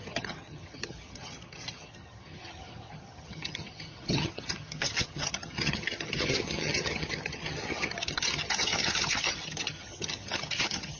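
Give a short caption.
Thin plastic snack wrappers crinkling and tearing as a macaque rips open packaged cakes, in irregular sharp crackles.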